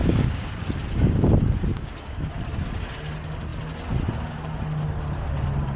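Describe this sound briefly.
Town street ambience.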